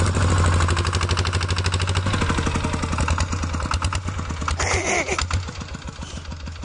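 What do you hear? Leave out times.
Single-cylinder diesel engine of a Kubota-type two-wheel walking tractor pulling a loaded trailer, running with a rapid, steady putter.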